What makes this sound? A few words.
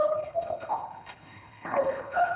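dog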